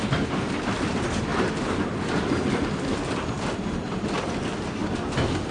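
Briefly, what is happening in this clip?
Heritage steam train running along the track: a steady rumble of wheels on rails and rolling carriages, with irregular clicks and knocks.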